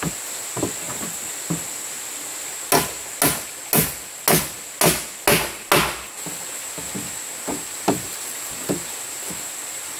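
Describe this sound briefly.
Hammer blows on a timber frame as wooden planks are nailed to an upright post.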